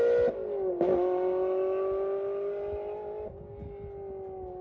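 Ferrari 360 Modena's 3.6-litre flat-plane V8, through a Kline Innovation Inconel exhaust, accelerating away under load. The pitch climbs, breaks off for an upshift about half a second in, then climbs again at a lower pitch and fades as the car pulls into the distance.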